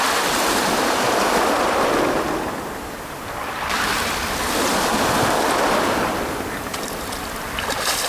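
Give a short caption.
Waves breaking on a shingle beach and washing over the stones.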